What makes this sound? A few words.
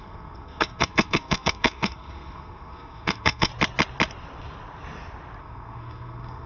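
airsoft rifle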